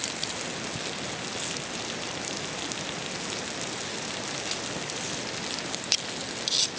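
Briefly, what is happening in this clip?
Potato slices and an egg sizzling on a flat stone slab set over a wood campfire, a steady hiss, with the fire crackling in scattered sharp pops.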